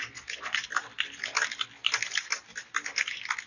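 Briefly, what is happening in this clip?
Fast, continuous typing on a TVS computer keyboard.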